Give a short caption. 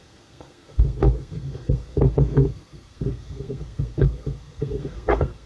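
Handling noise from taking apart a Bort angle grinder by hand: irregular clicks and knocks of its plastic housing, screws and a screwdriver being picked up and set down, with a few louder clatters.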